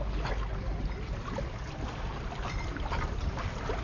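Seawater lapping and trickling against shoreline rocks, with a steady low rumble of wind on the microphone and scattered small splashes.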